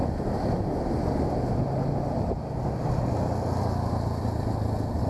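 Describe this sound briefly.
Motor scooter's engine running at a steady cruise while riding, under a heavy rush of wind over the microphone.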